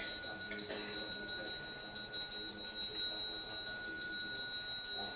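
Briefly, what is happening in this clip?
A ritual hand bell rung continuously, giving a steady, shimmering ring at one fixed pitch.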